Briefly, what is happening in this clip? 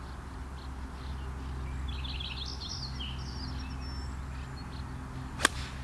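Golf-course outdoor sound.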